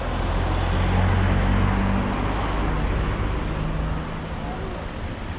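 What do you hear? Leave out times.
A motor vehicle passes in street traffic.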